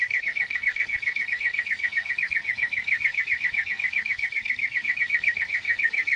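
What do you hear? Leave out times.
European greenfinch (flurya) singing a long, unbroken trill of rapid repeated notes at an even pitch.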